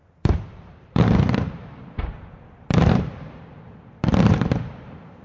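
Aerial fireworks shells going off: six sharp booms about a second apart, each trailing off in echo. Two of them, about half a second in and past the middle, come as a quick rattle of several cracks.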